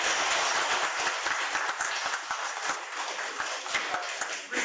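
Audience applauding: dense, steady clapping from a room full of people.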